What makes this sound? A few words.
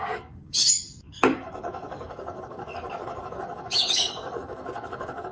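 parrot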